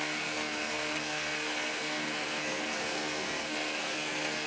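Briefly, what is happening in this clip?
Quicksilver MX ultralight's two-stroke engine and pusher propeller running steadily in flight, heard from the open seat, with rushes of wind on the microphone now and then.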